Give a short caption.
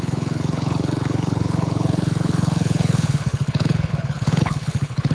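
Small gas engine of a tracked motorized snowboard running under throttle, its sound sagging and picking up again a few times. This machine only reaches about half speed before it bogs out, which the owner suspects is the choke or a fault left by earlier wiring damage.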